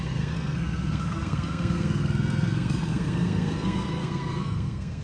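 A car's engine running close by as the car moves off, with a whine that slides down in pitch and then levels off; it eases slightly near the end.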